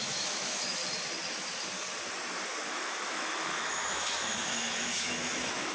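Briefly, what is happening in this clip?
Steady street traffic noise.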